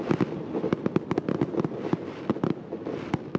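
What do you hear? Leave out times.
Fireworks display.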